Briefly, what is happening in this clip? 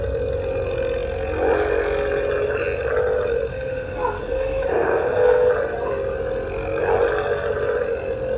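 Percussion massage gun with a flat face head running at its fourth speed setting while pressed into a leg: a steady buzzing hum whose pitch wavers slightly under the pressure.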